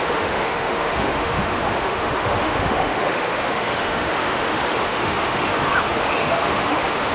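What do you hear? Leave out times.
Steady rush of shallow water running over rocks at the outlet of Lake Itasca.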